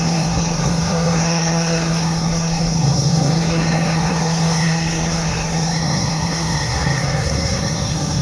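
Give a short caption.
Motorboat engine droning steadily.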